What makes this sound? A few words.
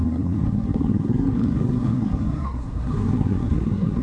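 motorcycle engine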